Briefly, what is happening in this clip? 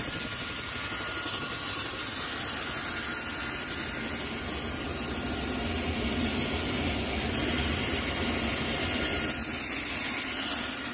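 A Dragonfly helicopter's Solar T62T32 small gas turbine running steadily: a high whine made of several steady tones over a broad rushing noise.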